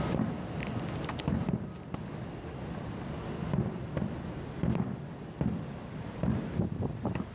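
Distant aerial fireworks bursting: about eight sharp bangs at uneven intervals, some coming in quick pairs, over a steady background rush.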